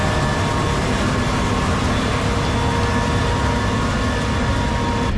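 Case IH 5130 combine harvesting corn: a loud, steady machinery hum with a rushing noise and several high whines. About half a second before the end it switches abruptly to a duller, lower hum heard inside the combine's cab.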